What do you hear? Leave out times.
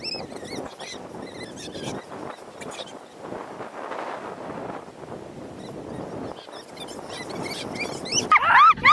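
Wind buffeting the microphone.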